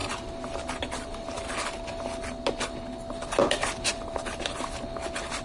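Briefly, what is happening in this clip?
Hands kneading soft roti dough in a metal mixing bowl: irregular soft squishes and pats, with a few sharper knocks of dough or hand against the bowl.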